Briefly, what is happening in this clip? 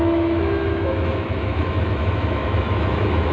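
Diesel locomotive 4507 hauling a passenger train drawing into a station: a steady low engine drone that grows louder as it approaches and passes close.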